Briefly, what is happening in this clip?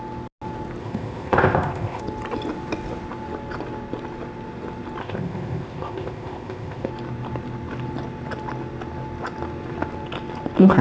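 Close chewing of a crispy fried-dough rice noodle roll.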